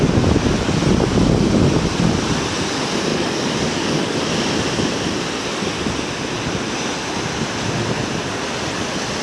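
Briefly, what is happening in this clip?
Sea surf breaking and washing in foam up a sandy beach, with wind buffeting the microphone.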